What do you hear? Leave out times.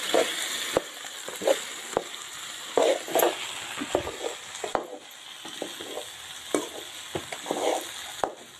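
Snails frying in a shallow metal pan, sizzling steadily.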